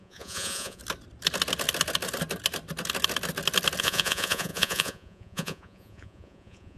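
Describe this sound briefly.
1949 Adler Favorit 2 thrust-action portable typewriter being typed on in fast runs of keystrokes with short pauses between them.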